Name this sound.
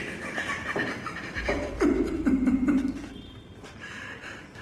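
laughter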